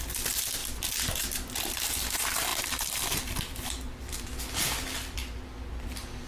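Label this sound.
card pack wrapper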